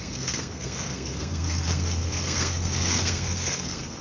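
Plastic bag rustling and crinkling as it is handled and opened, with a low hum for about two seconds in the middle.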